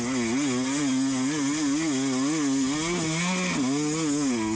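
Enduro motorcycle engine held at high revs, its pitch wavering up and down two or three times a second as the throttle is worked in quick pulses on a hard enduro climb. It cuts off abruptly just before the end.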